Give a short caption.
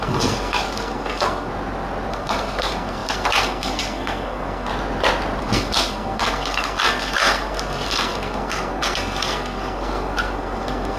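Jing Gong airsoft HK416 replica being quickly taken apart and put back together by hand. Parts click, snap and knock against each other in dense runs of rapid clicks, with quieter handling between them.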